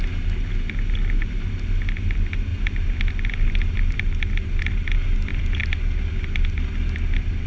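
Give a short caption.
Jeep Wrangler driving on a snow-covered road, heard from a camera mounted outside on the front of the vehicle: a steady low engine hum with tyre and wind noise and scattered light clicks.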